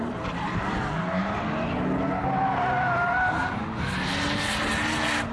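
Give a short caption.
Drift cars sliding around a cone course: engines revving up and down over and over, with several bursts of tyre screech.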